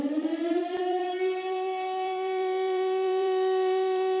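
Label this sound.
air-raid siren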